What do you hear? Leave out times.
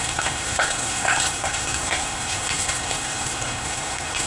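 Rice and mixed vegetables frying in a non-stick pan: a steady sizzle.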